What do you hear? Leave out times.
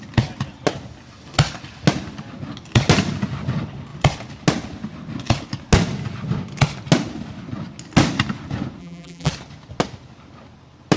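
Professional 1.3G fireworks display.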